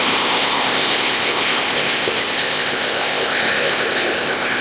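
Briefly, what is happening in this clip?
Long-tail boat engine running steadily under way, a loud unbroken drone mixed with the rush of water along the hull.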